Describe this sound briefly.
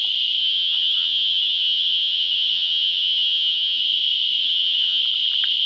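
A chorus of insects calling in a steady, unbroken high-pitched drone.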